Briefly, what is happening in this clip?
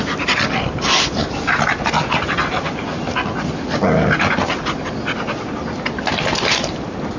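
Dog panting.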